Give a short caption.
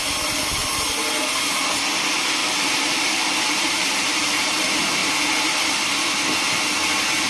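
Band sawmill's blade cutting lengthwise through a teak log: a steady, loud hiss of the cut over the running machine.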